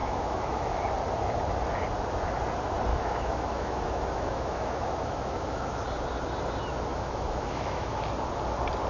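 Steady open-air ambience: an even low rumble and hiss, with a few faint, brief chirps now and then.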